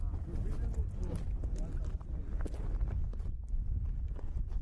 ostrava, lunapark III, day after